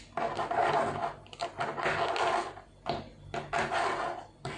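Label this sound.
magnetic balls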